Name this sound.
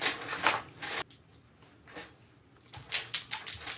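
makeup tools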